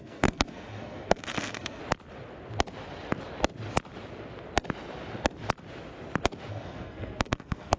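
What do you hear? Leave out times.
Consumer fireworks going off in quick succession: many sharp pops, crackles and bangs of bursting effects.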